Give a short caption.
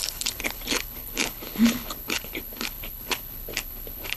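Close-miked crunching and chewing of fried shrimp. Sharp, crackly bites come in clusters.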